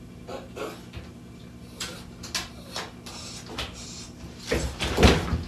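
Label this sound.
puppy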